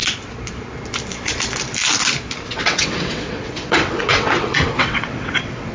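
Tightly sealed cosmetic packaging being worked open by hand: a run of irregular sharp plastic clicks and taps, with a crinkling rustle about one and a half seconds in.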